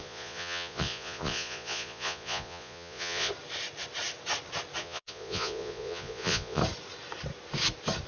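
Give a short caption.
A plastic knife cutting down through baked shortbread in a baking tin: irregular crumbly scraping and crunching with scattered clicks as the blade is pressed along the scored lines.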